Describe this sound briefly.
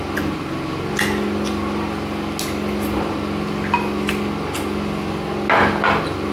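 Scattered light clinks and clicks of a spoon against a glass bowl and of food being handled while eating.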